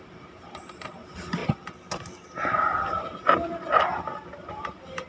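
Light clicks of multimeter probe tips against the heating-element terminals, over faint background voices.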